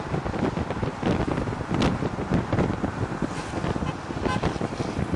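Wind rushing and buffeting over the microphone at speed, over a steady rumble of rolling on asphalt.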